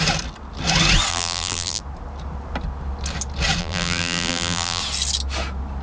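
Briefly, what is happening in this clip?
Corded electric drill with a twist bit boring into a wooden frame in three short runs.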